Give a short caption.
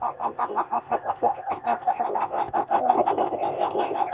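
A flock of chickens clucking continuously, many short calls overlapping.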